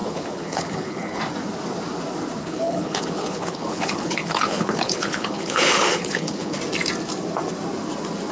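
A dog crunching and chewing small treats it has nosed out of a braided fleece snuffle toy: a run of quick crunches in the middle, with a short breathy burst about five and a half seconds in.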